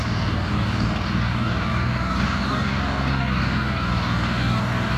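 Tiger I tank driving on mud, its V12 petrol engine running steadily. A few short high squeaks come near the start.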